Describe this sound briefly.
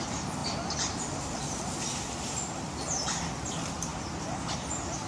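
A mongoose pack's chattering: many short, high squeaky chirps scattered irregularly over a steady background hiss.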